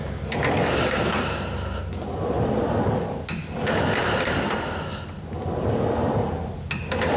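Pilates reformer in use: the carriage slides along its rails while the straps' ropes run through the pulleys, with sharp clicks, going in a cycle about every three seconds as the legs circle.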